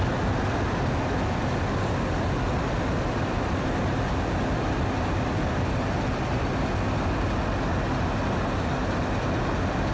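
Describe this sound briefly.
Diesel locomotives, including 442 class 442s1, running steadily at close range: a loud, even engine drone with a low hum.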